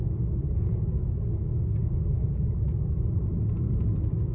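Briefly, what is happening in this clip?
Airbus A330-300 jet engines spooling up for takeoff, heard inside the cabin.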